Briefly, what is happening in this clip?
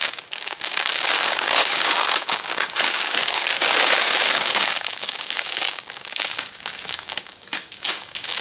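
Plastic packaging crinkling and rustling in irregular handfuls, with brief lulls, as a glossy pink plastic bag is handled and opened and a clear plastic wrapper is peeled off a squishy toy.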